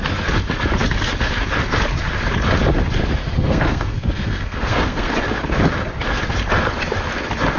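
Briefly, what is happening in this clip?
Wind buffeting the camera microphone as a mountain bike rolls fast down a loose dirt trail, with the tyres rumbling over the ground and frequent short clicks and knocks from the bike rattling over rocks and roots.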